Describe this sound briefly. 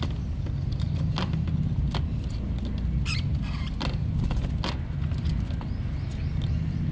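Budgerigars pecking and tapping at a mineral stone and clay dish: scattered sharp clicks, a few close together, over a steady low hum.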